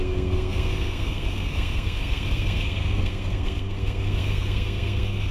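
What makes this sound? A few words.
car engine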